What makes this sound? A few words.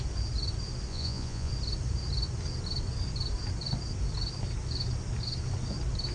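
cricket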